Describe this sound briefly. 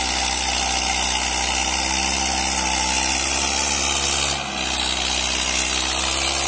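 Mahindra diesel tractor engine ticking over low.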